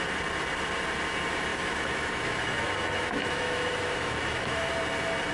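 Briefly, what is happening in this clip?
Steady hiss and low hum from a consumer camcorder's own recording noise, broken by a few faint clicks and some brief faint tones.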